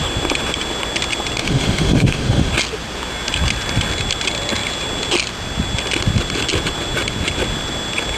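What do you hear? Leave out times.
Crackling and rustling of a paperboard milk carton being cut and peeled open by hand from around a tomato seedling, with a few sharp snaps standing out.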